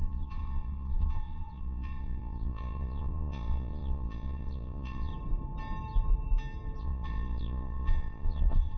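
A bell ringing in a steady rhythm of about two strokes a second, its tone lingering between strokes, over the low rumble of wind on a bicycle rider's microphone.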